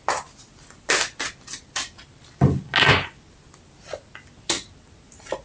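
A deck of tarot cards being shuffled by hand and cards laid on a table: a scatter of short, crisp card snaps and taps, with a longer riffling rustle about two and a half seconds in.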